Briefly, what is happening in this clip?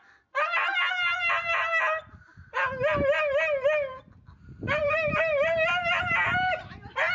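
Young German Shepherd howl-barking at a rooster.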